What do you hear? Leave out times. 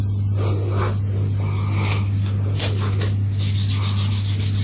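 A three-way nail buffer rubbing back and forth over a wrapped fingernail, buffing it to a shine: soft, repeated scratchy strokes with a few sharp clicks, over a steady low hum.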